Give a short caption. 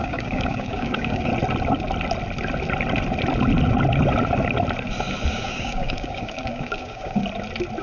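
Scuba diver's regulator breathing, heard underwater through a GoPro's waterproof housing.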